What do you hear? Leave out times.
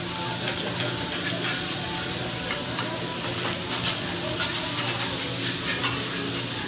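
Diced vegetables sizzling on a hot steel teppanyaki griddle as metal spatulas stir and scrape them, with a few sharp clicks of spatula on steel. A steady low hum runs underneath.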